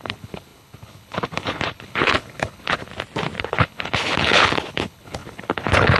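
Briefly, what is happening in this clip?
Rustling and scraping close to the microphone.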